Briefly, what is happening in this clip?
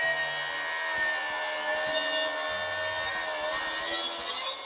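Plunge-cut track saw ripping a birdseye maple board along its guide rail, a steady whining cut.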